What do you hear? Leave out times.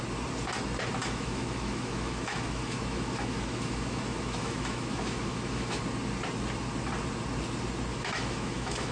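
A steady low hum, with scattered sharp clicks and taps, about ten in all and at irregular spacing, as a hand food chopper knocks against a plastic bowl of cooked cabbage.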